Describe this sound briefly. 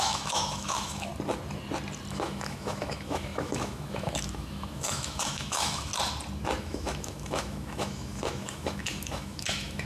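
Biting and chewing fried samosas and raw green chillies.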